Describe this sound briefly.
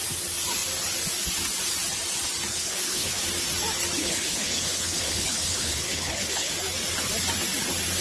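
Cabbage and yakisoba noodles sizzling steadily on a hot flat iron griddle, with metal spatulas scraping and tossing them.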